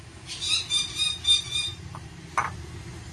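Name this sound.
pouring liquid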